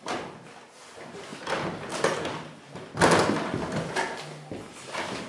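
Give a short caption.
A large round plastic hard case being handled: its lid lifted, tipped and knocked, with scraping and rummaging inside. An irregular string of knocks, scrapes and bangs.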